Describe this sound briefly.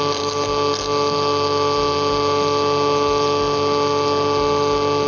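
Steady hum of several held tones over a constant hiss.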